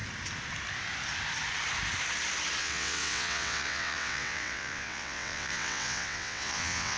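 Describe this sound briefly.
Steady rushing street noise of a camera on the move: wind on the microphone and passing traffic, swelling and fading several times, with a few low knocks.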